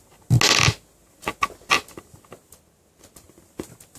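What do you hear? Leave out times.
Handling noise of hands working a brown marker and a small lump of clay on a plastic desk mat.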